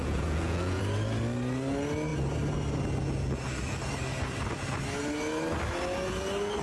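Sport motorcycle engine running and revving up, its pitch climbing twice, with a slight drop in level about three seconds in.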